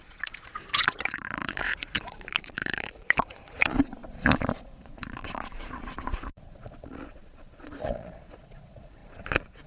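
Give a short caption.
Water splashing and sloshing against a camera held at the surface, with many sharp clicks and knocks.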